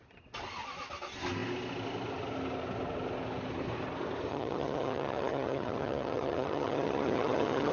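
A Toyota pickup's replacement engine is cold-started: a few clicks, about a second of starter cranking, then it catches and runs steadily. It runs with a knock from down at the oil pan, which the owner takes for a bad bottom end that will get worse.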